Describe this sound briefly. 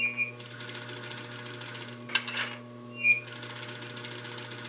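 Industrial sewing machine with a welt foot stitching a pillow seam through thick layers of fabric and twist cord trim.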